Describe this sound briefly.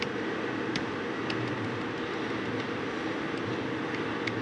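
Steady mechanical hum of running CNC lathe and machine-shop machinery, with several sharp light clicks scattered through.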